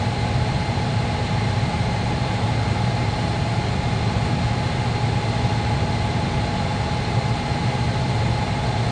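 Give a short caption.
A steady mechanical drone: a low hum with fainter high tones above it.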